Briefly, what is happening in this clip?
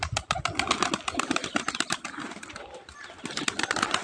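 A flock of domestic pigeons flapping their wings in three long bursts of rapid wing-beats as they land and shift about on the ground, with some cooing.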